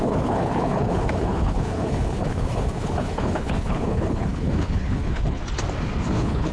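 Strong wind buffeting the microphone: a dense, gusting rumble that never lets up, with scattered short clicks in the second half.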